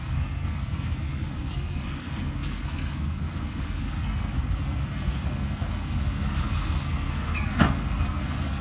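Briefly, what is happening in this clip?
Heavy diesel engines of dump trucks and a Komatsu bulldozer running steadily.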